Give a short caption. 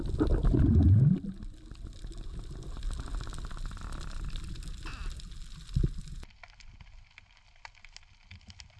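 Muffled underwater water noise picked up through a camera housing.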